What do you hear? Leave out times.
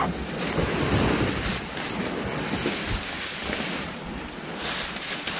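Small boat being rowed through a weed-choked bog channel: irregular swishing, splashing strokes in the water, with the hull brushing through the growth.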